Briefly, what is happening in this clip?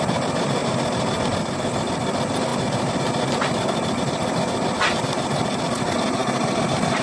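Metal lathe running steadily, turning a radial drill's splined spindle shaft, with a steady mechanical whine.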